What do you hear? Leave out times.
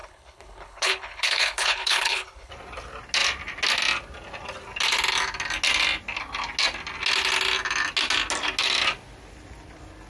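Glass marbles rolling and clattering down a plastic marble run, clicking against the tube joints and chutes and dropping into plastic catch bowls. The clatter comes in bursts of rapid clicks with short pauses between runs.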